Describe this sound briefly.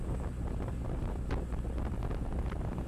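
Auto-rickshaw ride heard from inside the cab: a loud, steady low engine and road rumble with wind buffeting the microphone, and frequent small rattles and clicks.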